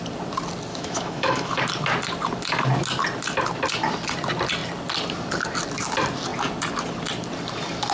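Close-miked chewing and biting of chicken wings, meat being pulled off the bone: many irregular wet clicks that grow busier about a second in.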